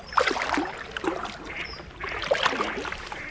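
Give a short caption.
Kayak paddle strokes in calm canal water: the blades dip and pull.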